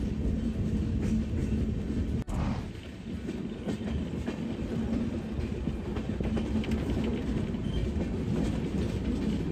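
Indian Railways passenger train running along the track, heard from an open coach door: a steady rumble of wheels on rails with clickety-clack. The sound drops out for an instant about two and a half seconds in.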